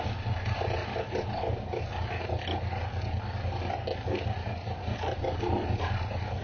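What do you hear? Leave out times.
Fishing boat's engine running with a steady low drone under continuous rushing and splashing water.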